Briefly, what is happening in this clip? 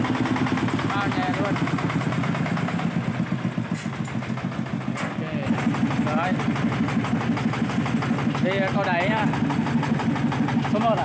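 A Chang Fa 40 hp single-cylinder diesel engine on a công nông farm truck running with a steady, rapid chug.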